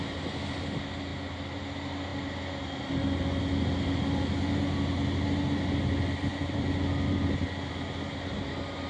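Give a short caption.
Hitachi excavator's diesel engine running steadily.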